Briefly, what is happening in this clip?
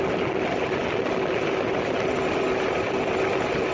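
Personal watercraft engine running at a steady cruising speed: an even drone with a constant hum, over the rush of the hull moving through water.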